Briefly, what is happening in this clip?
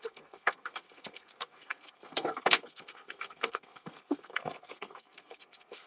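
Irregular clatter, knocks and rustling of things being picked up and set down as a bedroom floor is cleared of clothes, a box and shoes.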